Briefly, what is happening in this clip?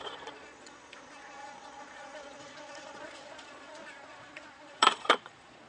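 A fly buzzing with a wavering hum, broken by a few sharp clinks of small ceramic cups being handled.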